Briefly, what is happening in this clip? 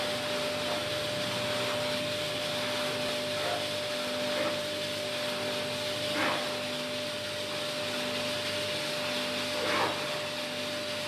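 Gas-fired drum coffee roaster running.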